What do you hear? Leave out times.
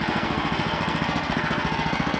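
Portable band sawmill's engine idling steadily without cutting.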